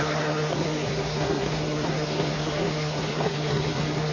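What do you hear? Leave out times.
Curd-filled dough pancakes frying in hot oil in a non-stick pan, a steady sizzle of bubbling oil over the constant low hum of an induction cooktop. A few light clicks of a metal fork against the pan as the pieces are turned.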